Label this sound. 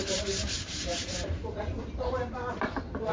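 rubbing on wood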